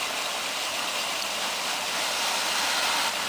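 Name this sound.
background hiss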